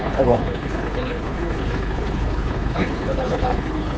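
A vehicle engine idling with a steady low rumble, with people's voices over it, including a short exclamation at the start.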